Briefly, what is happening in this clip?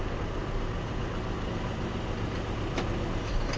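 John Deere 5085M tractor's diesel engine running steadily, heard from inside the closed cab as a low, even hum.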